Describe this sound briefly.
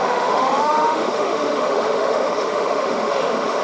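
Speedboat outboard engines idling, a steady hum.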